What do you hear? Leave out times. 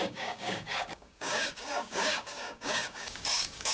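Hand tools rasping and shaving along a wooden guitar neck as its facets are carved down to a rounded profile.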